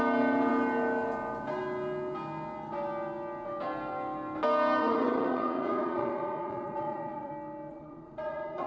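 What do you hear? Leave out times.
Full swing-ringing of an eight-bell church peal in B-flat, bronze bells cast by Mazzola of Valduggia in 1882, swinging through to mouth-up. The clappers strike at uneven intervals, the strokes overlapping in long ringing decays.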